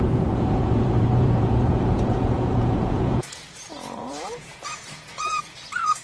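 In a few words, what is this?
puppy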